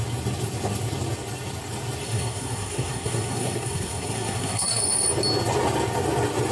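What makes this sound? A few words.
hand bell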